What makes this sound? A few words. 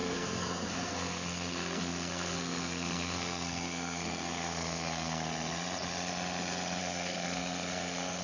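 tractor engine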